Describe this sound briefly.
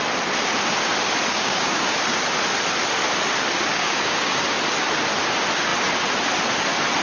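Small waterfall cascading over mossy rock ledges, a steady rush of falling and splashing water.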